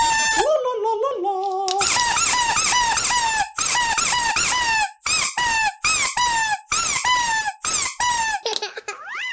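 Rubber squeaky toy ball squeezed over and over, giving a run of loud, short, high-pitched squeaks at about two a second. About half a second in comes one slower, lower, wavering squeak, and near the end a short rising one.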